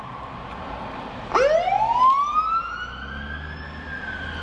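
Emergency vehicle siren wailing, heard from inside a car: one sweep trails off, then about a second and a half in a new one climbs steadily in pitch for a couple of seconds, peaks, and starts to fall near the end. A low rumble sits underneath from about three seconds in.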